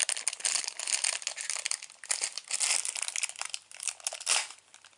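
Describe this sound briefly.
Clear plastic wrapping crinkling and rustling almost without a break as a toy is worked out of its packaging.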